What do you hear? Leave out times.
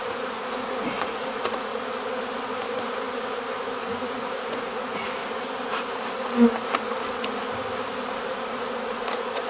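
Steady buzz of many honeybees flying around open hives, the agitated air of a robbing situation starting in the apiary. Single bees buzz close past now and then, and there are a few light knocks.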